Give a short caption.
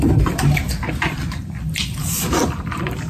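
A person chewing food close to the microphone, with a few light clicks scattered through.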